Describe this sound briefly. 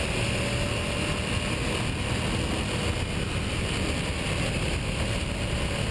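Buell 1125R motorcycle riding at a steady speed: a steady rush of wind over the low-mounted camera's microphone, with the bike's V-twin engine droning at an even pitch underneath.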